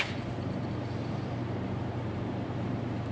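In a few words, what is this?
wire cutters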